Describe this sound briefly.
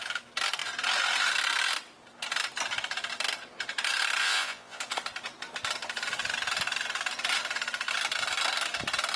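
Scraping and rubbing of metal parts as the uprights of a portable boat lift are fitted and adjusted. It comes in long rasping stretches broken by several short pauses.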